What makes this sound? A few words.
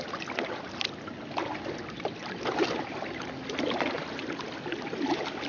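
kayak paddle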